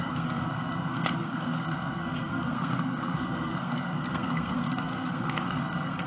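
Steady engine-like machine hum with no change in level, with a few faint clicks as a plastic Rubik's cube's layers are turned by hand.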